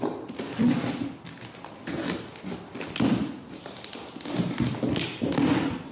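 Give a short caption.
Cardboard box being cut open with a box cutter and its flaps worked loose: scraping and rustling of cardboard and tape broken by sharp knocks and thuds.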